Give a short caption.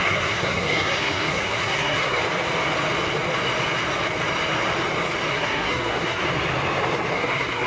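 Container wagons of a long freight train rolling steadily past at close range, their wheels running on the rails in a continuous rolling noise with a thin high ringing tone running through it.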